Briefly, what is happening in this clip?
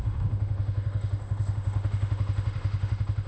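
Small motorcycle engine running steadily at low road speed, a fast, even putter.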